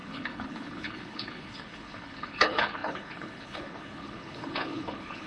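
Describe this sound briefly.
Metal tongs clinking and scraping against a frying pan and plate as homemade fries are lifted out of the hot oil, in irregular sharp clicks.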